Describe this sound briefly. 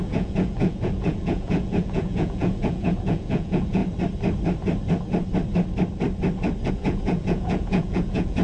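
GWR Grange-class 4-6-0 steam locomotive No. 6880 Betton Grange working along the line, heard from the footplate: its two-cylinder exhaust makes a steady, even run of beats over a constant hiss of steam.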